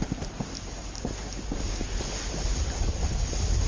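Snowboard sliding over packed snow with scattered crunching clicks, while low wind rumble on the microphone builds steadily as the board picks up speed.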